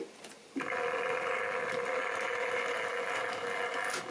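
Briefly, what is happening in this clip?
Model railway diesel shunter's small electric motor whirring and its wheels running on the track as it hauls a train of tank wagons, with a few sharp clicks.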